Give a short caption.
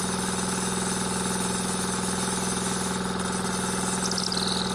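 Small electric motor of a miniature rice-hulling machine running at a steady speed with an even hum, with a few faint clicks from the grain being processed.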